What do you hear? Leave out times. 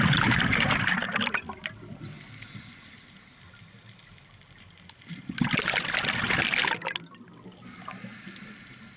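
Scuba diver breathing through a regulator.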